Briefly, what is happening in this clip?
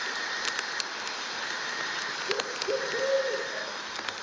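Night nature ambience.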